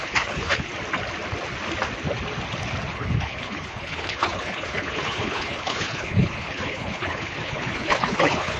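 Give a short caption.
Calm sea lapping and washing against shoreline rocks: a steady wash of water with small irregular slaps.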